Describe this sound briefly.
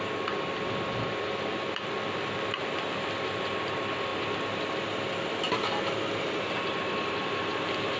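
Potato and raw papaya pieces sizzling in hot oil in a kadai, turned with a metal spatula that clicks and scrapes against the pan a few times.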